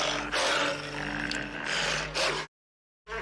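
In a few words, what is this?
animal growl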